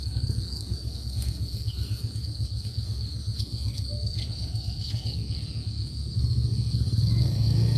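Outdoor garden ambience: a steady high-pitched insect trill over a low rumble, which grows louder about six and a half seconds in.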